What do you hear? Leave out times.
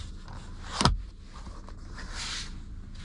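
Clicks, knocks and rustles from the rear cabin of a 2021 Audi Q5 being handled, with a steady low hum underneath.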